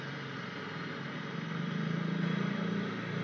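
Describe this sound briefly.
Handheld gas torch burning with a steady hiss as its flame heats a copper pipe joint on a refrigerator compressor.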